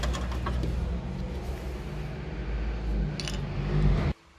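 Clinks of bottles and jars in a refrigerator door shelf as it is opened and something is taken out, over a steady low rumble of camera handling. A second cluster of clinks comes about three and a half seconds in, and everything cuts off suddenly shortly after.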